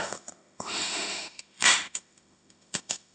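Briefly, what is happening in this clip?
Plastic Blu-ray/DVD cases being handled on a wooden table.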